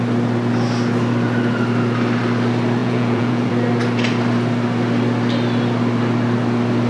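Room tone: a steady low mechanical hum with a faint hiss above it, and a single soft click about four seconds in.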